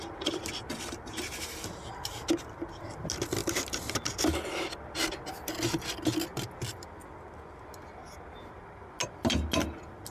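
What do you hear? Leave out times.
Wooden entrance reducer being scraped and pried out of a beehive entrance: a run of clicks, wood scraping and rubbing.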